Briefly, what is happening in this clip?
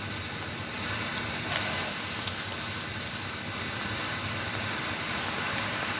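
Heap of ammonium dichromate burning after ignition.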